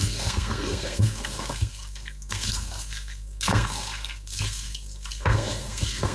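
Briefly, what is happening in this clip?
Metal spoon mixing thick curd rice in a large metal pot: wet squelching with irregular knocks and scrapes of the spoon against the pot.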